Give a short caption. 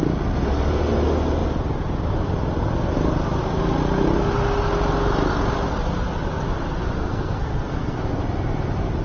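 Motorcycle engines in slow, stop-and-go street traffic, the engine note rising and falling several times as the bikes pull away and slow down, over a steady traffic rumble.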